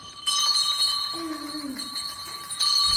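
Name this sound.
bell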